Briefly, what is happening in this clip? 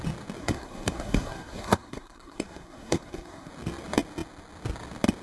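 Horse's hoofbeats on asphalt road in a steady, regular rhythm of sharp clops as a ridden gaited mare moves along in her natural gait.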